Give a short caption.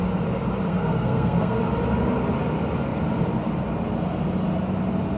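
Steady rumble of a nearby motor vehicle.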